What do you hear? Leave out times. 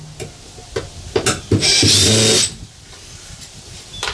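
Cordless drill-driver backing out an inverter's bottom mounting screws in several short bursts.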